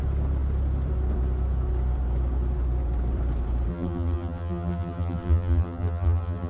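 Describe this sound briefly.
Cessna 172 rolling out on a concrete runway just after landing: the engine and propeller idle with a steady low hum, mixed with the rumble of the wheels on the runway.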